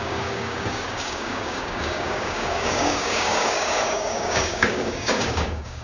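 Otis elevator doors sliding shut, ending in a couple of knocks about four and a half seconds in, over a steady background rumble.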